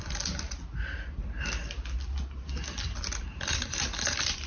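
Foil wrapper of a Pokémon card booster pack crinkling and tearing as it is pulled open by hand, in short scratchy bursts that come thickest near the end.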